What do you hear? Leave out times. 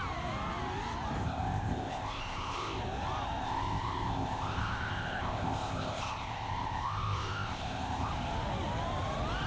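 Several FPV racing quadcopters whining at once, their motor and propeller pitch rising and falling constantly with the pilots' throttle, over a low rush of prop wash and wind.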